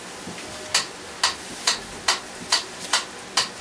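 A metronome ticking steadily, a little over two ticks a second, with the clear ticks starting about a second in.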